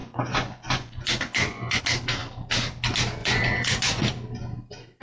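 Plastic parts of a Pamapic portable K-cup coffee maker clicking and tapping as they are handled and twisted apart by hand: a run of irregular short clicks, about three a second, stopping briefly near the end.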